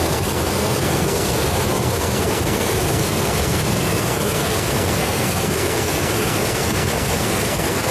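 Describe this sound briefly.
Mountain stream rushing through rapids over granite boulders: a steady, loud wash of water.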